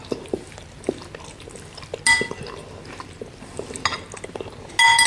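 Metal spoon clinking against a bowl: one ringing clink about two seconds in and a quick cluster of clinks near the end, with faint chewing between.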